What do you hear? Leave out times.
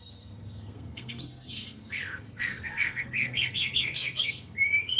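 Chinese hwamei singing loudly: long, varied phrases of rich whistles and fast repeated notes, broken by a few short pauses.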